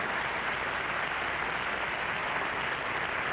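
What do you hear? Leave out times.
Studio audience applauding and laughing in response to a comedian's punchline, a steady dense wash of clapping.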